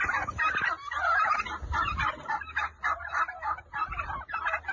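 Domestic turkeys gobbling: a dense run of short, quick calls repeated throughout.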